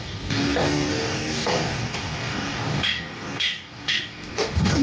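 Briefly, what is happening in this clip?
About ten sharp metallic clanks at irregular intervals, each ringing briefly: a hammer striking a steel truck wheel rim.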